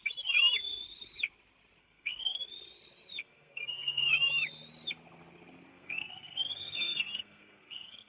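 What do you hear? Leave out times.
Bald eagles at the nest calling.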